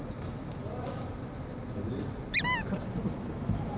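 A single short, high-pitched squeak about two and a half seconds in, over quiet room tone.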